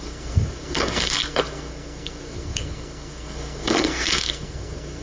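Kitchen utensils handled while sugar is measured out: short scrapes and clinks of measuring spoons and containers in a few brief bursts, about a half, one and a half and three and a half seconds in.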